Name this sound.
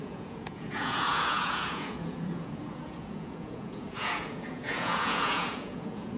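breath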